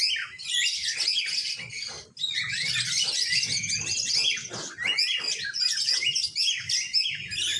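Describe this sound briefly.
A crowded aviary of mixed caged birds calling all at once: a dense, unbroken chorus of overlapping chirps and harsh squawks, with a faint low hum underneath.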